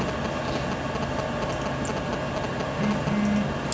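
Steady electrical hum of a meeting room, with a few faint ticks.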